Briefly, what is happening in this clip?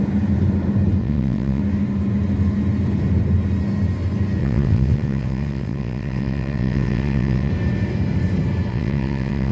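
Motor vehicle on the move: a steady low engine hum with road noise.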